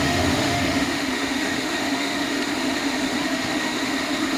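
Pot of shrimp sinigang at a rolling boil, under a steady whirring hum like a kitchen fan.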